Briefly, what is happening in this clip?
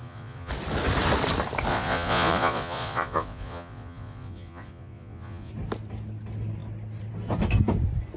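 Firewood being worked.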